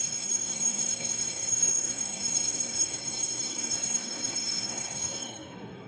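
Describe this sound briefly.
Electric station departure bell ringing steadily, with a bright high-pitched ring.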